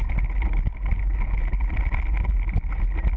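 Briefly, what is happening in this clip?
Wind buffeting the microphone of a bike-mounted camera in a steady deep rumble, mixed with the running noise of a mountain bike's tyres on loose volcanic cinder gravel during a fast descent.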